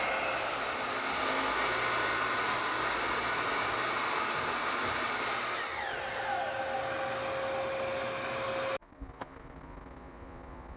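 Miter saw motor running with a steady whine, its pitch falling about six seconds in as the blade spins down. The sound cuts off suddenly about nine seconds in, leaving faint clicks from handling a table saw blade.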